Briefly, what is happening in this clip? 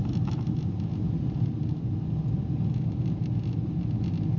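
Steady low rumble inside a Boeing jet airliner's cabin during the climb after takeoff: the engines at climb power and the rush of air past the fuselage, with a few faint steady whines above.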